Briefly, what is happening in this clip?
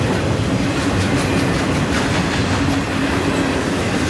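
Double-stack intermodal well cars of a freight train rolling steadily past at close range, their steel wheels running on the rails.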